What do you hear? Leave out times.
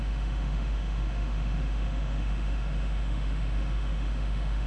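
6-inch inline duct fan running steadily: an even, unbroken rush of air noise over a constant low hum.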